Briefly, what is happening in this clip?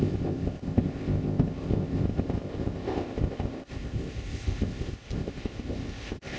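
Wind buffeting the microphone on an open beach, a steady rumbling noise, with indistinct talk from a crowd and surf behind it. The sound drops out for an instant several times.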